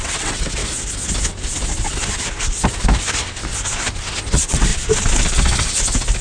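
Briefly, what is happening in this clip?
A cloth rubbing and wiping over a laptop's screen in quick back-and-forth strokes.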